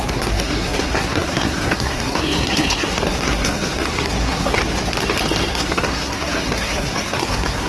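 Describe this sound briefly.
Steady rain falling on a concrete terrace and potted plants, heard as an even hiss dotted with many small drop ticks.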